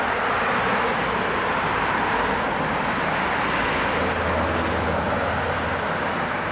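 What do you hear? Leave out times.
Steady road traffic noise, an even wash of passing cars.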